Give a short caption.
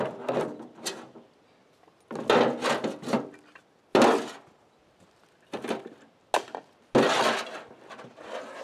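Tools being set down and dropped into a steel wheelbarrow tray.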